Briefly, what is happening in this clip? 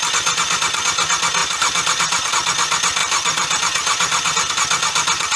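Cadillac CTS V6 engine cranking on the starter motor without catching, its fuel pump fuse pulled so no fuel is delivered. It starts a moment in, with a fast, even chugging and a steady starter whine.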